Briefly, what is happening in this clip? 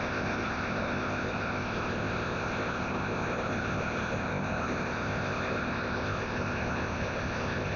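Muddy floodwater pouring over the edge of a flooded road, a steady, unbroken rush of falling and churning water.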